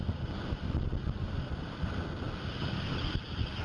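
Wind buffeting the microphone in irregular low gusts during a ride on the Maverick roller coaster, over the steady rushing rumble of the train running along its track.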